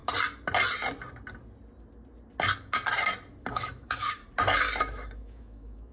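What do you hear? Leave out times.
Metal spatula scraping and stirring dry-roasting semolina (rava) in a metal pan, in bursts of quick scrapes and taps with short pauses between.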